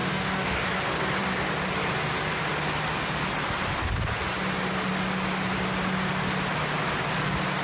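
2003 Cummins ISB 5.9-litre inline-six turbodiesel idling steadily, with a brief low thump about halfway through.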